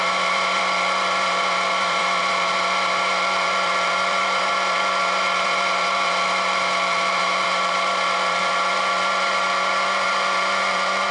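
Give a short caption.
Motorcycle engine running under way at a steady cruise, a loud whine whose pitch creeps slowly upward.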